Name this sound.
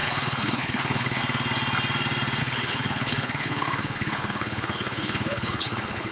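engine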